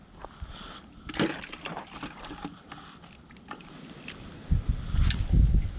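Scattered light clicks and ticks from handling a spinning rod and reel, loudest about a second in. From about four and a half seconds in there is low rumbling on the microphone, with one sharp click among it.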